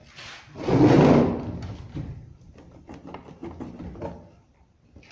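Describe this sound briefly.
Hands working wire connectors off the plastic lid switch of a twin-tub washing machine's spin dryer: scattered clicks, taps and plastic rattling.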